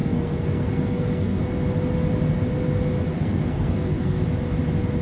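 Boeing 767 turbofan jet engines running steadily, heard through the cabin: a continuous low rumble and airy noise with a steady whine.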